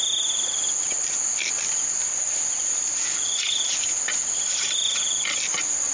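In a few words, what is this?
insects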